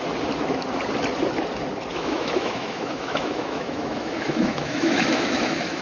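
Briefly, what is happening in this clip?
Flint and steel being struck.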